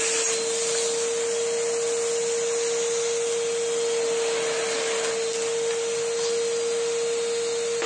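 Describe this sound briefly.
Numatic Henry tub vacuum cleaner running steadily: a constant motor whine over the rush of air through the hose.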